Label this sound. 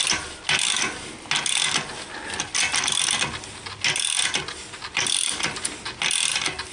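ratchet wrench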